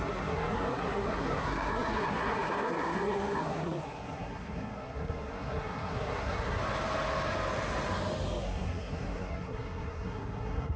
Sound effects > Vehicles
Sun Dec 21 2025 (9)
highway, truck